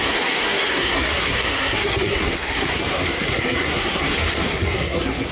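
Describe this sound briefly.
Water jetting from a dam's outlet pipe into a rocky channel, a loud, steady rush.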